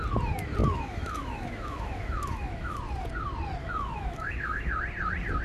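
Car alarm going off, cycling through its tones: a falling whoop repeated about twice a second, then, a little over three and a half seconds in, a fast up-and-down warble about four times a second. A single sharp knock is heard about half a second in.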